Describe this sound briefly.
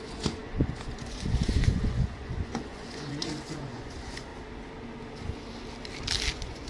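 Plastic stretch wrap on a cardboard parcel crinkling and crackling as hands handle it and pick at it, in irregular short crackles.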